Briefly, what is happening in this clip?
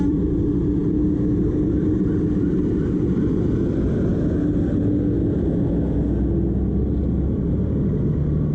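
Diesel semi trucks rumbling steadily as they pass close by.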